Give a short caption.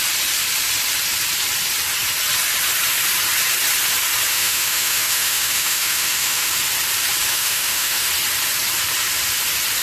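Marinated chicken tikka leg pieces sizzling steadily in hot oil on a grill pan over a high gas flame, seared hard on high heat to seal in their juices.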